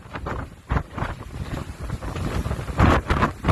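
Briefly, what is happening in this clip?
Storm wind gusting across a cruise ship balcony and buffeting the phone's microphone in irregular surges, over the rushing of rough, breaking sea.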